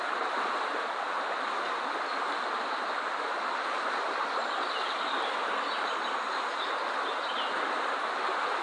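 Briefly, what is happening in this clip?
Fast-flowing river rushing over broken white water: a steady, even wash of running water.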